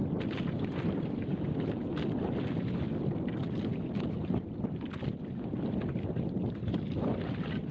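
Strong wind buffeting the microphone in a steady low rumble, over open sea around a small fishing boat.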